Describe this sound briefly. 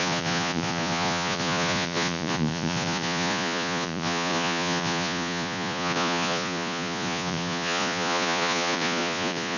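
Water rushing along the bow of a sailboat under way, with wind buffeting the microphone.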